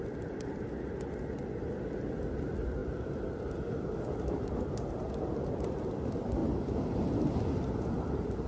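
Thunder rumbling low and continuously over rain, swelling about six and a half to seven and a half seconds in, with a few small crackles of a wood fire.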